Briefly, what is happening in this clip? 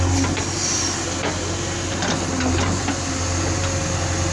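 JCB 3DX Eco backhoe loader's diesel engine running steadily under load while the backhoe digs.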